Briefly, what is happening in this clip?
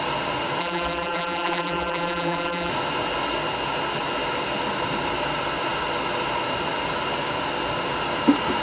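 Hand-held hair dryer running steadily on a chinchilla's fur: an even rush of air with a thin, steady whine.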